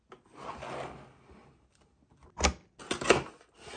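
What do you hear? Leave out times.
A cardboard toy box being handled and opened: card rubbing and sliding against card.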